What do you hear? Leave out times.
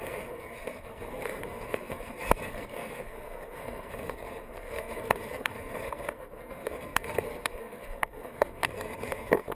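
Wind rushing and buffeting over the camera microphone on a road bike.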